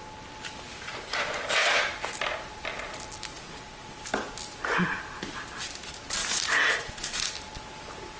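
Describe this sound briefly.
Intermittent rustling and scraping close to the microphone.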